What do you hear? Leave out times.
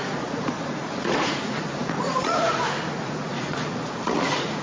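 Tennis ball struck by rackets back and forth in a baseline rally on a clay court.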